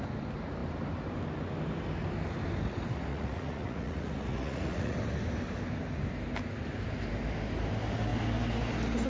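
Steady road traffic noise from passing cars, with a deeper low rumble building over the last two seconds as a heavier vehicle goes by. A single sharp click sounds about two-thirds of the way through.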